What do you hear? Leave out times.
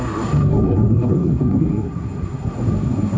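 Commuter train standing at a station with its onboard equipment running.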